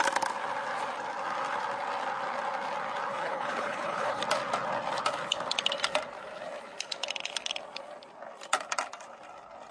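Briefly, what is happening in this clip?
Small coloured balls rolling along an aluminium marble-run channel, clicking and rattling as they are released and run down the rails.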